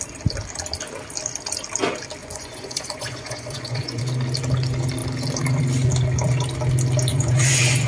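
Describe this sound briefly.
Water trickling and dripping in a large clay basin, with scattered small clicks and ticks.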